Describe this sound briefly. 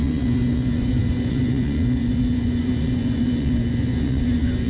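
Cabin sound of an MD-88's rear-mounted Pratt & Whitney JT8D jet engines over a steady low rumble.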